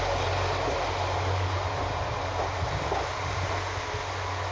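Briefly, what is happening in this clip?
A Northern Class 195 diesel multiple unit pulling out of the station and running past close by, with a steady low engine hum under the rush of the carriages.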